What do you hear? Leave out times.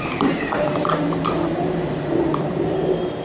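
Metal spoon stirring iced coffee and milk in a drinking glass.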